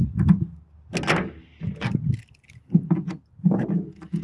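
Screwdriver and pliers clinking and scraping against the steel yoke of a PTO shaft's universal joint, with several sharp metal clicks spaced irregularly, as the joint is worked back together by hand.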